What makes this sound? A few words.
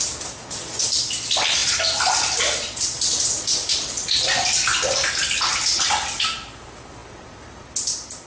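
fart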